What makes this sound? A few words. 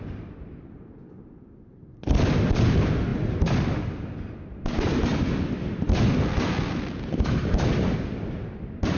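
fireworks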